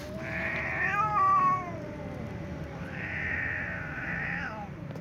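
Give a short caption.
Cats meowing and yowling.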